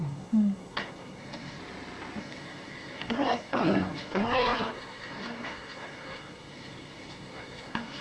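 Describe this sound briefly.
Scattered clicks and knocks of handling around a 1961 Webcor Microcorder's metal battery box as it is loaded with batteries.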